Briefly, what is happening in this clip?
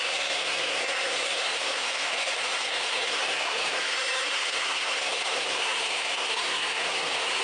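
Angle grinder with a thin cut-off disc cutting a row of notches into the steel spine of a knife blade.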